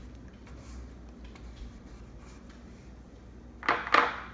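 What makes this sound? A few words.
paintbrush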